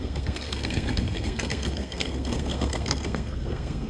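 Tram on street track: a low rumble with a rapid, irregular clatter of mechanical clicks through most of it.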